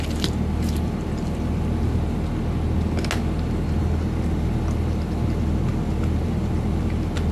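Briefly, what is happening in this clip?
Golden retriever gnawing a raw veal neck: scattered crunches and cracks of bone and meat.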